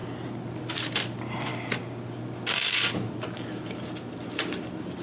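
Thin metal shim stock being pulled out from between a bearing housing and its mounting plate after the mounting bolts are loosened: a few light metallic clicks and clinks, with a short scraping rasp near the middle.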